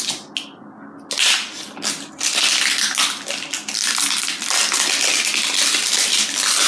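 Crinkly toy packaging being torn open and crumpled by hand. A sharp rip comes about a second in, then a dense run of crackling and crinkling that goes on until near the end.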